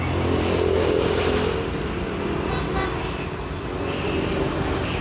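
A motor vehicle engine running nearby, a steady low hum that swells a little about half a second in and then holds.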